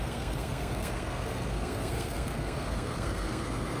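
Steady rushing noise of fast-flowing river water.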